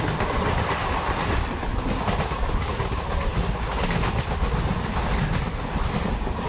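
Local passenger train running at speed, heard from inside the coach: a loud, steady rumble and rattle of wheels on the track.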